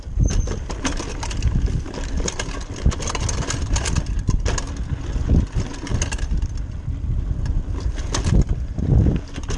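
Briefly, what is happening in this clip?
Giant Talon 3 29er hardtail mountain bike descending a dirt singletrack: a steady rumble of wind on the microphone and tyres over dirt and roots, with frequent rattles and clatters from the bike over the bumps.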